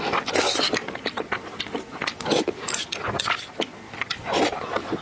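Close-miked eating sounds: a noisy slurp of noodles about a second long at the start, then chewing with many short wet mouth clicks.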